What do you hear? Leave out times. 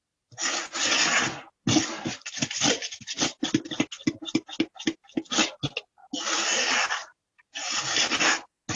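Fork beating batter in a mixing bowl: rapid clicking and scraping strokes against the bowl. Heard over video-call audio that cuts out abruptly several times.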